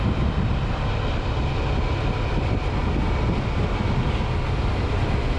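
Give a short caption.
Suzuki V-Strom 650 XT's V-twin engine running steadily under way.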